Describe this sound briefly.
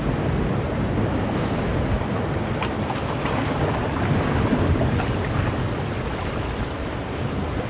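Sea surf breaking and washing among boulders on a rocky shore.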